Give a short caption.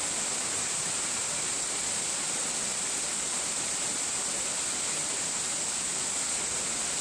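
Heavy rain, with runoff pouring in a sheet off a porch roof edge and splashing onto the ground. A steady, loud rushing hiss that does not let up.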